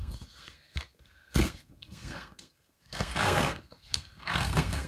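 Cardboard boxes and packaging being handled: rustling and crinkling, with a couple of short knocks early on.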